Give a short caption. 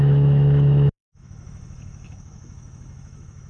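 Small boat's outboard motor running at a steady cruising speed, an even hum with the rush of water.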